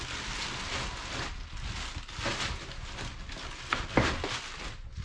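Plastic wrapping crinkling and rustling as a heavy inverter in a plastic bag is handled and set down into a cardboard box, with a couple of knocks about three and a half seconds in.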